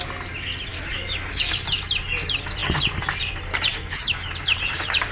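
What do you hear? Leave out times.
A brood of newly hatched bantam chicks peeping.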